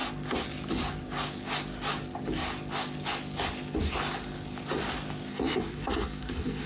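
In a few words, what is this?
spatula stirring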